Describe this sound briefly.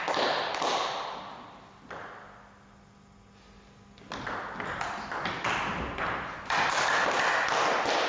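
A table tennis rally: the celluloid ball clicks sharply and quickly off the rubber paddles and the table, over and over.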